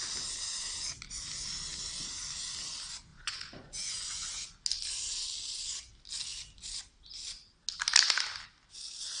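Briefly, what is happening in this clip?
Aerosol spray-paint can spraying: a short blast.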